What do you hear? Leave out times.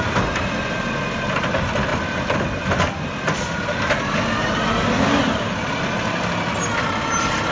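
Scorpion automated side-loader garbage truck emptying wheeled carts: the engine and hydraulic arm run with an on-and-off whine as the grabber lifts, tips and lowers each cart, with repeated knocks and bangs from the carts.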